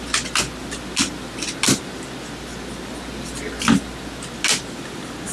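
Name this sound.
trading cards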